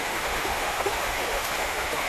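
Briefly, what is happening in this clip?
Shallow river water flowing steadily over stones.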